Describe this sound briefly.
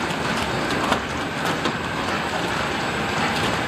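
Potato grading and sorting line running, potatoes tumbling and knocking over its belts and spiral rollers in a steady, dense rattle of small knocks.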